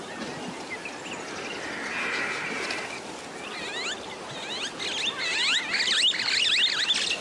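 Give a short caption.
Warthog squealing in distress as a lioness eats it alive: scattered wavering squeals and cries.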